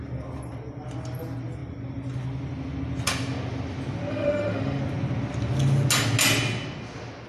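Metal clinks from clamp and pliers being handled against steel on a welding table: one sharp clink about three seconds in and a quick run of clinks about five and a half seconds in, over a steady low hum.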